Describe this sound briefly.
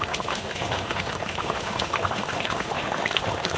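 Mutton and potato curry boiling in a pot, the thick gravy bubbling and popping in a steady stream of small pops.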